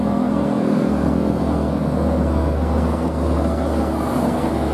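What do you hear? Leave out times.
Heavy diesel trucks passing close by.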